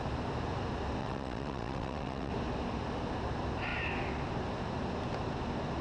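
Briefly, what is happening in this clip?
Steady, loud rushing background noise of a large indoor go-kart hall.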